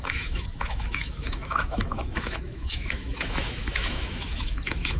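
Baby macaque biting and chewing fresh strawberries: a run of irregular wet smacking and crunching clicks, several a second.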